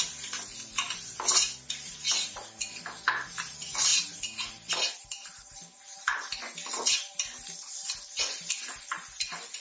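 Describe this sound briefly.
Slotted steel spatula scraping and clinking irregularly against an aluminium pressure cooker while stirring onions and ginger-garlic paste, with a light sizzle of the frying underneath. The paste is being fried until its raw smell goes.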